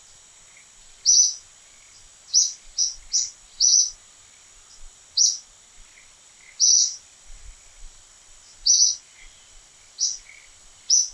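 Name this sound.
bird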